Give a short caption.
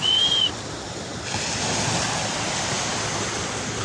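Small waves breaking and washing up a sandy beach, a steady rush of surf.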